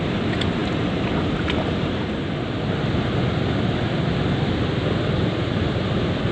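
Steady rushing noise of river water and wind on the microphone, with a few faint clicks in the first two seconds.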